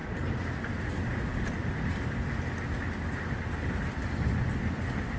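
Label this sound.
metal clink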